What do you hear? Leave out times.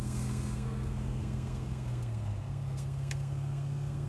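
Car engine under way.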